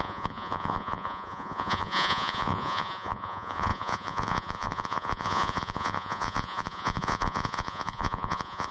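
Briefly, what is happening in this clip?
Ground firework fountain crackling.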